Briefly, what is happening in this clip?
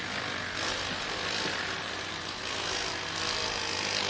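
Electric paper shredder running steadily as it chews through paper, a continuous grinding noise.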